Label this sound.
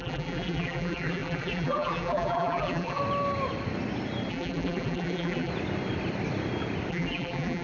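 rooster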